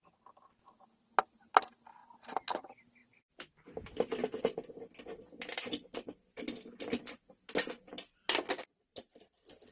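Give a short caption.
Scattered clicks and knocks of handle scales and metal parts being handled on a bench.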